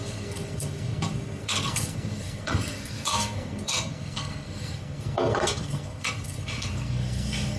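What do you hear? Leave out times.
Irregular clinks and knocks of a stainless-steel mixing bowl on a stone counter while semolina dough is mixed and kneaded by hand, about ten in all.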